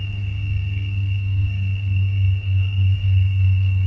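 A steady low hum with a steady high-pitched whine above it, unchanging throughout: the background noise of the talk recording.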